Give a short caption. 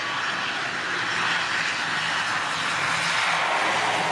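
ATR 72-500 twin-turboprop on its landing roll, its two Pratt & Whitney PW127 engines and propellers running loud. The sound swells as the aircraft rolls past.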